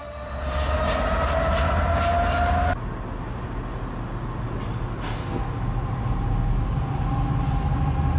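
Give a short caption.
Diesel locomotives passing through stations, sounding several short horn blasts among the rumble of their engines and wheels.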